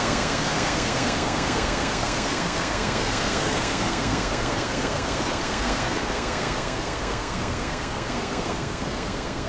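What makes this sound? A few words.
pumped water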